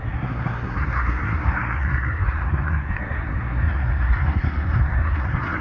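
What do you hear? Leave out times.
Wind rumbling on the microphone, a steady low buffeting.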